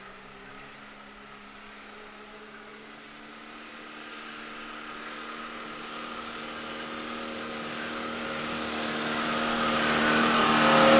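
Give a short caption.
A 4x4 SUV engine pulling uphill on a muddy, snowy track.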